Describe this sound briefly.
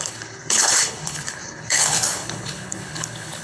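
Metal ladle stirring thick chicken curry in a metal kadai, mixing in ground coconut paste.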